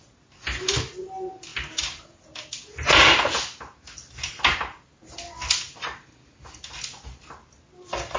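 Knife slicing through rolled dough and tapping on a wooden cutting board: a string of irregular short knocks, with one much louder knock a little over two and a half seconds in.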